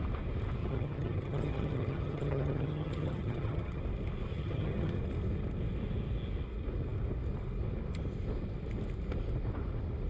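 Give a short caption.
Wind buffeting the microphone of a camera riding on a road bike on a fast downhill, a loud, steady low rumble.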